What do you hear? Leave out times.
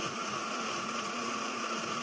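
Countertop jug blender running steadily at high speed, its motor whining as the blades grind soaked almonds and water into almond milk.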